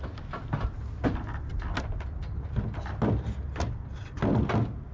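A run of irregular knocks and thuds, with two heavy thuds about three and four and a half seconds in.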